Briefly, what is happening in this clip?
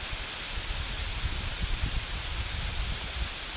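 Steady rushing outdoor noise with an uneven low rumble and a constant high hiss.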